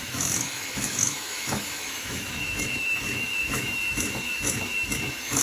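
Electric hand mixer running, its beaters churning a stiff, crumbly butter-and-flour cookie dough in a glass bowl, with a rhythmic knock-and-scrape about twice a second as the beaters work around the bowl. A high whine joins in about halfway.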